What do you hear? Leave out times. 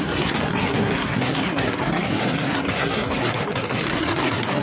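Wind rushing over the phone's microphone beside a moving car's side window, with steady road and engine noise from the car driving along the highway.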